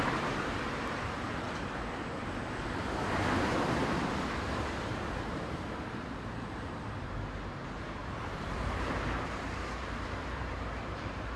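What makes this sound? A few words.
siren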